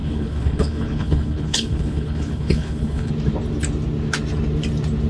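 A person chewing a mouthful of soft food close to the microphone, with short wet mouth clicks and smacks about once a second, over a low steady hum.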